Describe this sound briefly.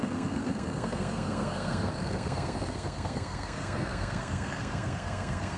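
John Deere tractor diesel engine running steadily under load while pulling a mounted plough through stubble, its drone rising and easing a little.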